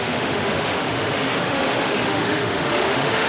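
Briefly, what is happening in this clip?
A pack of dirt-track race cars running laps, their engines making a loud, continuous mixed roar. The engine pitch rises and falls as cars come off and into the turns.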